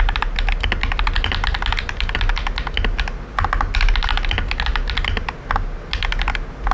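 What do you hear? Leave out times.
Typing on a TM680 mechanical keyboard fitted with lubed Akko Vintage White linear switches, lubed stabilizers and Poron switch pads: a fast stream of muted key clacks in runs, with short pauses between them.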